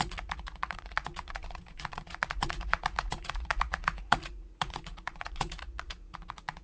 Remington Rand 1550 keyboard typing sounds
Typing sounds of the keyboard module from a Remington Rand 1550 typewriter. Keyboard uses SMK vintage discrete dome switches.
keyboard, keystroke, typewriter